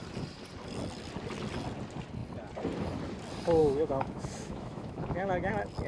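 Wind noise on the microphone over water sloshing around a small boat, with a person's drawn-out wavering call a little past the middle and again near the end.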